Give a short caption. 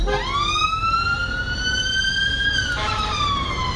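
Emergency vehicle siren heard from inside a car over low engine and road rumble.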